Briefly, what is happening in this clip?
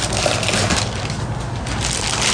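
Clear plastic wrapping crinkling as a bagged figure piece is lifted out of its styrofoam packaging tray and handled.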